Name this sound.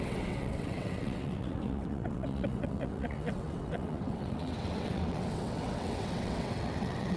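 golf club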